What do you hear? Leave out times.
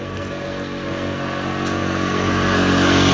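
A black stray cat purring loudly and steadily while it is stroked.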